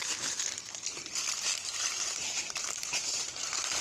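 Dry fallen leaves crackling and rustling in quick, irregular crackles as someone rummages and steps through the leaf litter.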